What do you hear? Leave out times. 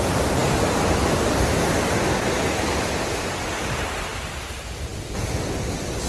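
Sea surf breaking and washing up the shore, with wind on the microphone.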